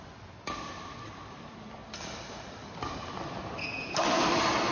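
Badminton rally on an indoor court: rackets strike the shuttlecock roughly once a second, with short shoe squeaks on the court floor. A much louder hit comes about four seconds in.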